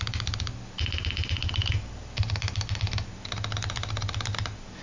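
Typing on a KBDcraft ADAM keyboard with a LEGO-brick housing and lubed linear switches. There are four quick runs of rapid keystrokes with short pauses between them, the second run the loudest.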